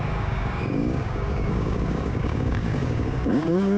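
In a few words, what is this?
dirt bike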